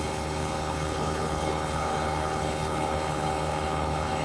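Air compressor feeding an airbrush, running with a steady hum.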